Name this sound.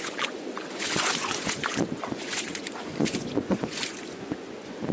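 footsteps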